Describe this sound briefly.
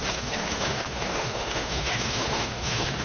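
Footsteps crunching and rustling through dry leaf litter and underbrush, a dense, irregular crackle of many small snaps.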